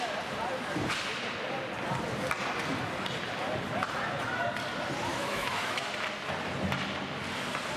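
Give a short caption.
Ice hockey game in play: several sharp knocks of sticks and puck scattered through a steady rink noise, with indistinct shouting voices.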